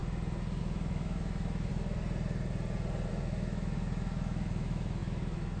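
An engine idling steadily, a loud low drone with a fast, even throb.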